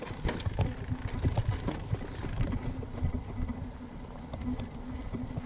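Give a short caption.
Mountain bike riding down a rocky trail.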